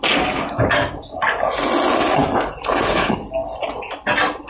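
Slurping and chewing a mouthful of noodles and vegetables, with the longest, loudest slurp about two seconds in.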